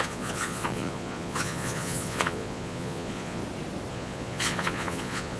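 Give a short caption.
Cardboard and paper inserts of an iPhone box handled by hand: scraping and rubbing of card on card and on a wooden table, with scattered light clicks and taps.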